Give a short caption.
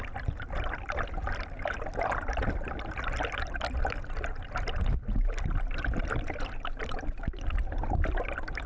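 Shallow stream water rushing and bubbling over a rocky bed, a steady crackling trickle with a low rumble underneath.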